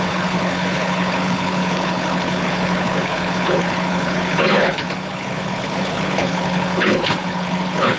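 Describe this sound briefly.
Scat Trak 1500 Turbo skid steer's engine running steadily as it drives a hydraulic post-hole auger into the ground.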